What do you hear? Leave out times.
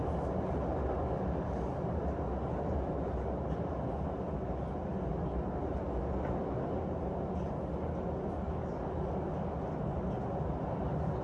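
Moscow Metro 'Moskva 2020' (81-775 series) train running at speed through the tunnel, heard from inside the car. A steady, loud rumble of wheels and running gear.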